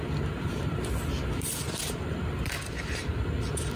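Air conditioner running steadily, a low hum that is 'blasting', with a few brief rustles of stiff paint-coated paper sheets being handled, about one and a half, two and nearly three seconds in.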